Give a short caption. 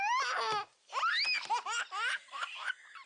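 A two-year-old toddler laughing in repeated high-pitched bursts, with short breaths between.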